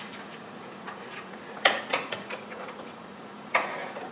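Small clicks and taps of a ribbon cable and its plastic connector being handled and fitted inside a sheet-metal test fixture, with a sharper click about two seconds in and another near the end.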